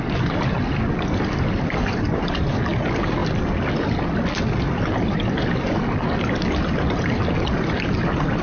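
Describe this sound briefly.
Glacier lagoon water lapping and trickling among stranded ice chunks and stones at the shore: a steady wash with a few faint scattered ticks.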